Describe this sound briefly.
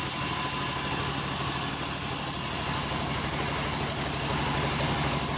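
Sawmill bandsaw running steadily while its blade cuts lengthwise through a teak log.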